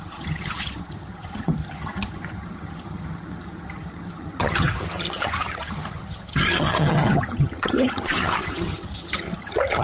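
Water sounds of a canoe being paddled: faint at first, then louder, irregular splashes and swishes of paddle strokes from about four and a half seconds in.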